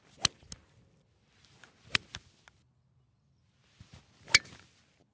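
Three golf shots about two seconds apart: each a swishing whoosh of the club swinging through, with a sharp crack as the clubhead strikes the ball.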